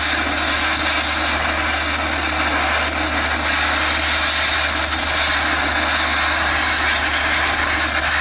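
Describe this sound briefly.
Thermal lance burning into a thick steel shaft: a loud, steady hiss of the oxygen jet and burning metal.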